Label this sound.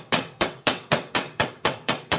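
hammer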